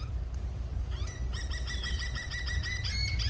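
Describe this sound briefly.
Birds calling.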